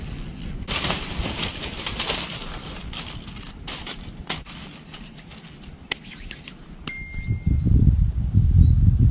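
Lumps of charcoal poured out of a plastic bag onto foil: the bag crinkles and the charcoal clatters for a couple of seconds, followed by a few single knocks of lumps. Near the end a loud low rumble takes over.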